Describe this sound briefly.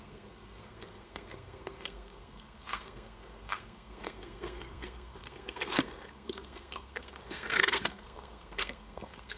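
Close-up mouth sounds of a person eating a Big Mac: biting and chewing, with scattered wet clicks and smacks and a few louder crunches.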